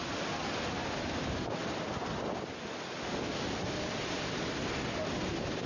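Sea rushing and churning in a moving cruise ship's foaming wash, a steady rush of water noise, with wind buffeting the microphone.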